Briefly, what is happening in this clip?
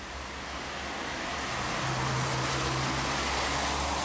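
Road vehicle noise.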